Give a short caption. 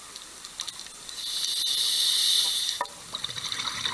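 Underwater sound.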